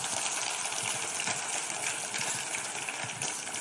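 Audience applauding: a steady wash of clapping that eases slightly toward the end.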